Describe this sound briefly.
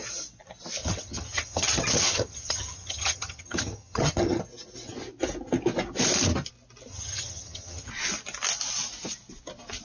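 Cardboard and plastic packaging being handled and torn open.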